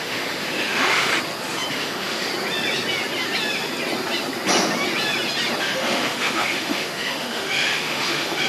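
Forest ambience: a steady hiss with scattered small bird chirps throughout, and a short sharp rustle about four and a half seconds in.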